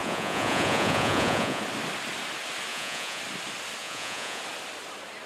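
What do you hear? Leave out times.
Small waves breaking and washing up a sandy beach, with wind buffeting the microphone.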